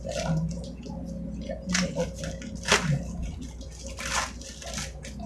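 Crinkling and rustling of a white packaging wrapper being opened by hand, in a string of short crackles, the loudest about two, three and four and a half seconds in.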